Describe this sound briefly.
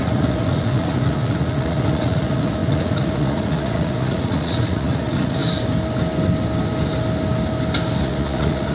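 Freight train wagons rolling slowly past on the adjacent track, the wheels clattering over the rail joints with a steady rumble.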